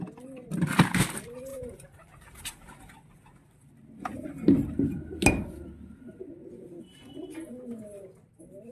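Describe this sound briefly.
Domestic pigeons cooing over and over, in runs of arching low calls. Several short bursts of rustling cut in.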